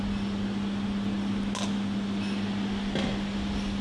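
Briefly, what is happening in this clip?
Steady machine hum at one fixed pitch, with a few light clinks of a metal spoon against a stainless steel ring mould as salad is pressed into it.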